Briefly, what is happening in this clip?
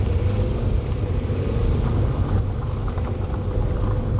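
Sedan driving over a steep, rocky dirt road: steady low engine and road rumble, with a few scattered knocks.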